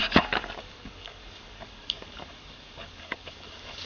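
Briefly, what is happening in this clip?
Rustling, scratching and scattered small clicks of a kitten wrestling with and biting at a hand close to the microphone.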